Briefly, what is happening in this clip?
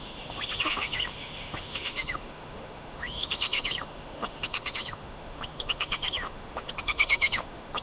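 Black stork nestlings begging.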